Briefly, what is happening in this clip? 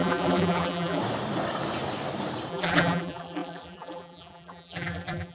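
A plastic strip rustling and crinkling as it is pulled tight and wrapped by hand around a pipe joint.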